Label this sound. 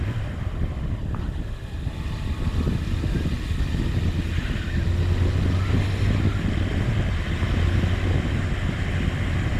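motorcycle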